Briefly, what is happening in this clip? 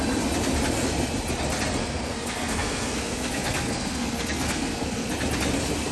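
Freight train's tank cars and covered hoppers rolling past: a steady rumble of steel wheels on rail, with a run of repeated clicks as the wheelsets cross rail joints.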